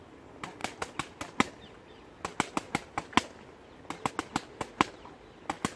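Punches landing on boxing focus mitts in quick combinations: about four bursts of five to seven sharp slaps each.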